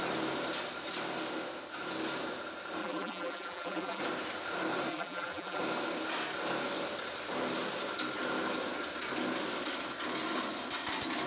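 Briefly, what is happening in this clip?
Plastic bottle grinder running: a steady machine hum from its motor and cutting rotor, with a constant clatter and crunch of plastic being chopped.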